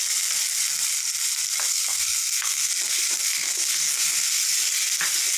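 Chopped green chillies and crushed ginger sizzling in hot oil with cumin seeds in a non-stick frying pan, stirred with a wooden spatula. A steady, loud high hiss, with a few light clicks of the spatula on the pan.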